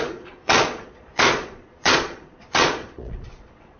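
Five sharp knocks, evenly spaced about two-thirds of a second apart, each with a short ring: a hand striking the end of a combi blind's headrail to seat it in its mounting brackets.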